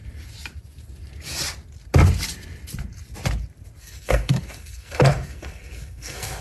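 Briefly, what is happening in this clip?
Scattered sharp metal knocks and clinks as the brake ring of a Laycock D-type overdrive is pried off and its parts are handled in the housing.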